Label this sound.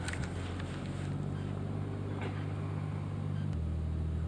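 engine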